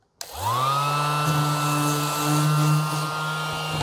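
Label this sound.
orbital sander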